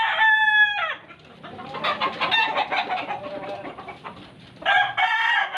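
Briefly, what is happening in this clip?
Gamecock roosters crowing again and again.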